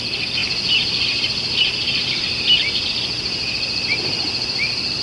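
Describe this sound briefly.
Steady high-pitched drone of an insect chorus, typical of crickets at dusk.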